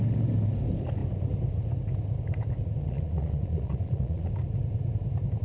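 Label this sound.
ATV engine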